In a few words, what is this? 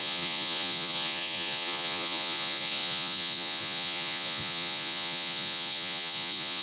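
hot air gun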